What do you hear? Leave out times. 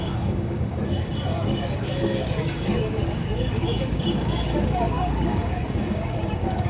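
Crowd chatter, many voices at once, with motorcycles riding past through the crowd.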